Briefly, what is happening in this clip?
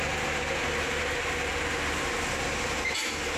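A passenger boat's engines running with a steady low drone and a wash of noise, heard on deck.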